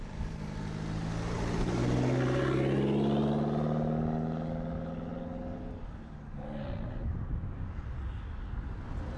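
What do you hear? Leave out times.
Several BMW E92 coupes pulling away one after another, their engines revving and exhaust notes rising in pitch as they accelerate. There are a handful of separate loud runs.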